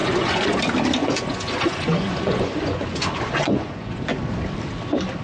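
Water and wind noise around a small boat drifting at sea, with a few sharp knocks, the loudest about three and a half seconds in and another about five seconds in.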